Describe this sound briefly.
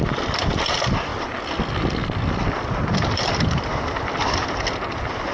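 Wind rushing over the microphone of a camera riding down a dirt trail on a downhill mountain bike, with the bike's rattle and sharp knocks over bumps.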